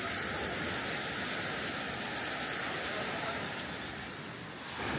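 Sea surf washing onto the beach, a steady rush of waves with wind on the microphone; it swells louder a little after four and a half seconds in.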